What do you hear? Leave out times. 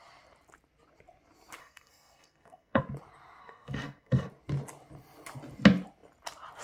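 Close-miked mouth sounds of a man eating grilled chicken barbecue and rice: chewing, biting and lip smacks as irregular clicks.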